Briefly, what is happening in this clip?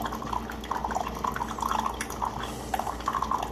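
Water from a Keurig K25 single-serve coffee maker pouring in a thin stream into a ceramic mug, a steady trickling splash, as the machine runs water through during its descaling cycle. A faint steady hum sits underneath.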